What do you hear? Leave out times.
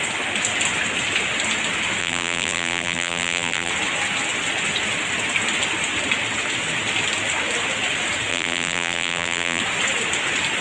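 Rain falling into a shallow puddle of standing water: a steady hiss with scattered sharp splashes of single close drops.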